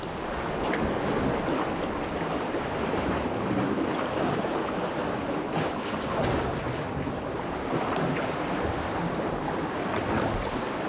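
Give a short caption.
Sea water sloshing and splashing around a sea kayak as it is paddled, with many short splashes from the strokes and the chop.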